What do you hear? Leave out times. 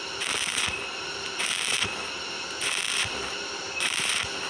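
Stick welding with an E6013 rod on galvanized square tubing in a stitch pattern.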